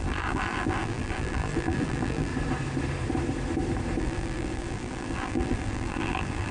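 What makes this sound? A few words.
wind noise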